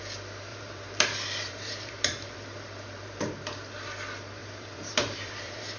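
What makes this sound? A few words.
ladle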